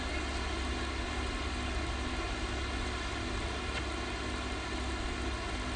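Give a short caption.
Steady background noise on the recording.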